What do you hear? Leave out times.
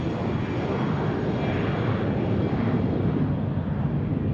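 Cessna Citation II/SP's twin Pratt & Whitney JT15D turbofans at takeoff power: a buzzing whine made of many high tones over a broad jet roar.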